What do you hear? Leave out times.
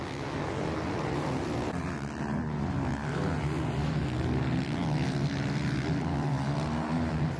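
Motocross bike engines revving hard, the pitch rising and falling again and again as the riders accelerate and back off around the dirt track.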